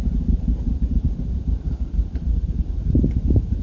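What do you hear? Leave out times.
A steady, uneven low rumble with a few faint clicks scattered through it.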